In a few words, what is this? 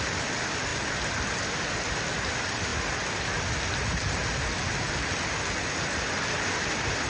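rain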